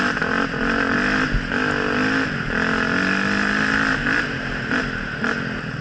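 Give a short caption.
Dirt bike engine heard from on the bike, revving up and down as it rides through mud, with scattered knocks and clatter over the rough trail.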